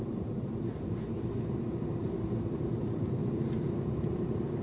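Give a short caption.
Mercedes-Benz Actros truck driving at a steady pace: continuous engine drone and road noise inside the cab, with a few faint clicks.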